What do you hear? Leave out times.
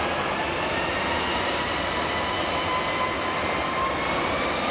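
Airbus A319 twin jet engines spooling up to take-off power.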